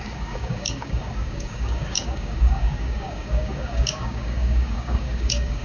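Four short, sharp clicks a second or two apart from fingertip presses on a TFT24 touchscreen display as its menus are tapped through, over a faint low hum.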